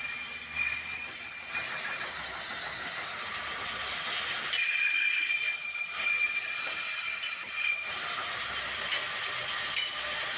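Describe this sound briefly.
Lathe skimming a Maruti Suzuki Swift rear brake drum: the cutting tool shaves the spinning drum's braking surface with a loud, high-pitched metallic squeal that shifts in pitch and strength a few times as the cut goes on.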